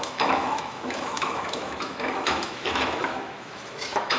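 Cast-iron woodworking bench vise being opened by spinning its handle: a run of light, irregular metallic clicks and ticks from the turning screw and the sliding handle.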